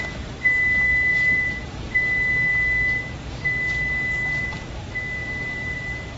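A pure 2,000 Hz test tone played as a series of about one-second beeps, one every one and a half seconds, each step quieter than the last. This is a descending-level audiogram threshold test, starting well above threshold and fading toward inaudibility.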